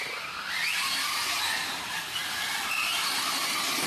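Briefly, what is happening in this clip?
Team Associated SC10 4x4 electric RC short-course truck driving hard. Its brushless motor and gears give a high whine that rises in pitch with each burst of throttle and drops off between them, several times over.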